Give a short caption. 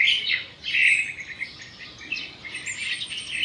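Crested myna giving a continuous stream of short, high chirps with occasional lower notes, mimicking other birds; the calls are taken to be mostly imitations of juvenile yellow-vented bulbuls.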